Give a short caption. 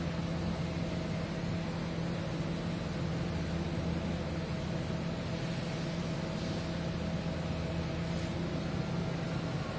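Laser cutting machine running, a steady hum over an even whoosh of air noise.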